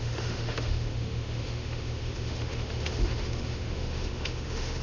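Sewer camera push cable being fed by gloved hands into a roof vent stack, with faint scattered ticks and scrapes over a steady low hum, and one small knock about three seconds in.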